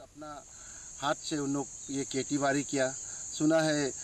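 Insects chirring: a steady, high-pitched buzz that comes in right at the start and holds unbroken, under a man's speaking voice.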